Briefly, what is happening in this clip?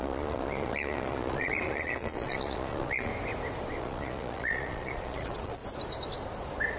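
Forest ambience.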